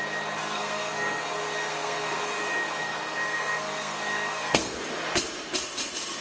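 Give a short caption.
Steady loud rush of a large drum fan running throughout.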